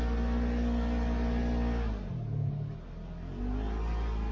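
Off-road vehicle engine running under load, heard from inside the cab while driving on sand. About two seconds in the engine note drops and softens as the throttle eases off, then picks back up to its steady pitch about a second and a half later.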